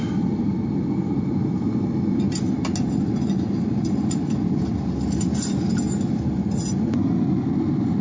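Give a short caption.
A steady, low, rumbling hum of running machinery, with a few light metal clinks scattered through it as the hot knife tang and tongs are handled.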